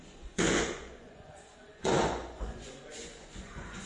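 Overhead lift-up flap door of a built-in wooden wardrobe knocking against the cabinet frame as it is swung: two sharp knocks, about half a second in and again about two seconds in, each dying away quickly.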